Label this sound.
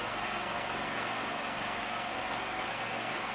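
generator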